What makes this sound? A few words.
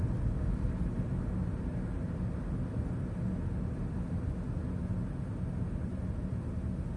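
car interior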